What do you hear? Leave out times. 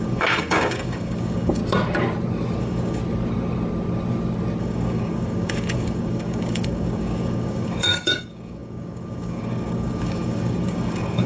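Scattered clinks and knocks of dishes and utensils during sandwich assembly.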